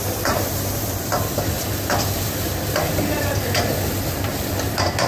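Chopped onion sizzling in a wok over a high flame while a metal ladle stirs it, scraping and knocking against the pan about once a second, with a quick run of three knocks near the end. A steady low hum runs underneath.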